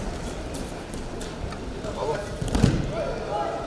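Wrestlers' feet and hands thudding and slapping on a wrestling mat in a large echoing hall, the loudest thud about three seconds in, with raised voices calling out over it in the second half.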